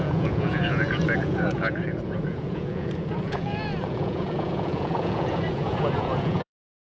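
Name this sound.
jet aircraft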